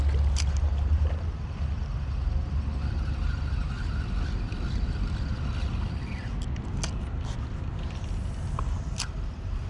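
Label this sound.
wind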